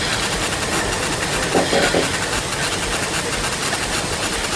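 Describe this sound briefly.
Steady rush of water along a sailboat's bow, with wind on the helmet-mounted microphone.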